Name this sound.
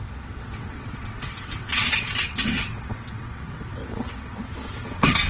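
charcoal chimney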